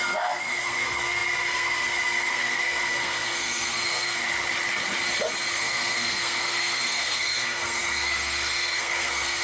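Electric water pump running with a steady whine, not yet drawing water: it is still pushing air out of its suction line before it primes. Its sound keeps changing, the hiss coming and going a few times and a low hum coming in near the end.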